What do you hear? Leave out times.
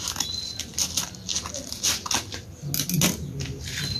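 Scissors snipping through the brown packing tape of a taped parcel in a run of short, quiet cuts.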